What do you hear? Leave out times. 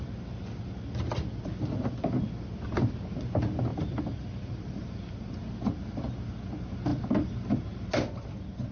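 Plastic parts of a top-loading washing machine knocking and clicking as the tub's cover ring is fitted and pressed into place by hand.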